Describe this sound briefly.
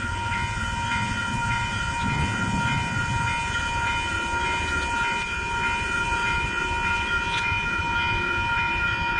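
Level crossing warning bells ringing steadily in quick repeated strokes while a diesel freight locomotive approaches.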